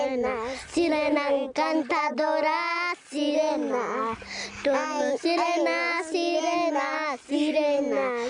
Speech > Conversation / Crowd
VOCAL - SIRENA CANTAN NIÑAS CON VACA DE FONDO - PERU
Vocal Sound. Girls singing together in unison a huayno, a typical Andean rhythm. A cow can be heard nearby.